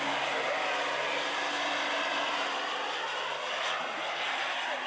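Semi truck's diesel engine running flat out under heavy load, pulling a weight-transfer sled: a loud, steady drone that holds an even pitch.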